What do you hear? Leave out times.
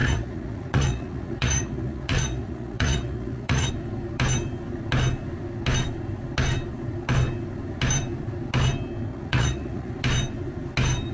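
Hand hammer forging steel on an anvil.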